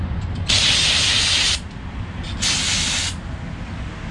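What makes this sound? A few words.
aerosol spray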